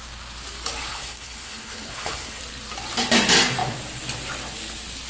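Chicken and potato pieces sizzling as they fry down in a steel kadai, in the dry-frying stage before water is added. A metal spatula scrapes and turns them against the pan, loudest about three seconds in.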